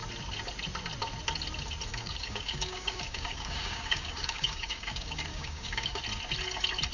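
Gearbox oil draining in a thin stream from the drain hole of a Volkswagen Up gearbox into a plastic bottle: a faint, steady trickle and patter of liquid.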